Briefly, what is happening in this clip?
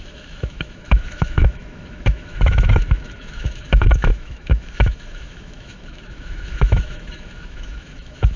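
Mountain bike riding fast over leaf-covered dirt singletrack: irregular thumps, knocks and rattles as the bike and camera mount jolt over bumps, heavier in clusters over rough stretches, over a steady rushing background of riding.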